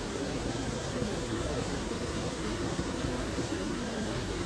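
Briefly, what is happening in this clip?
Steady, even rush of fast river water tumbling over boulders, with a small waterfall running down the rocks.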